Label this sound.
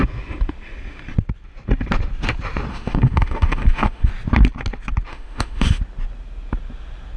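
camera handling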